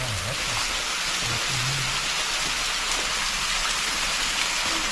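A waterfall at its lowest flow, a thin stream of water splashing down a rock face, giving a steady hiss.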